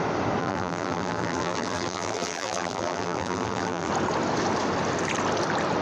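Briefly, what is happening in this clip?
Shallow sea water washing over rocks and weed, with small splashes and a few faint clicks from hands working in the water.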